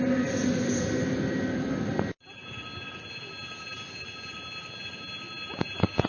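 An Ivolga (EG2Tv) electric train humming steadily with a low pitched drone. It cuts off abruptly and gives way to a level-crossing warning signal sounding steady high tones, with a few sharp knocks about five and a half seconds in.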